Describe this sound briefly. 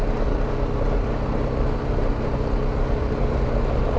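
BMW G310 GS single-cylinder engine running as the motorcycle rides a rough dirt road, over a constant rumble of wind and road noise.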